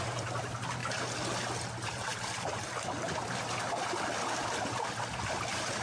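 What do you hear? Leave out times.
Small sea waves lapping and trickling among shoreline rocks. A faint steady low hum runs underneath for most of the first two-thirds.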